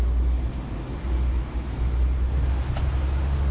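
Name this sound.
traffic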